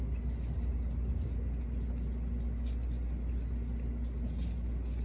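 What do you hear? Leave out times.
Cabin noise of an N700A Shinkansen running: a steady low rumble with a faint hum and scattered light ticks.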